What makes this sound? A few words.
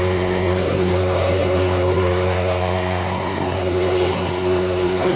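industrial vacuum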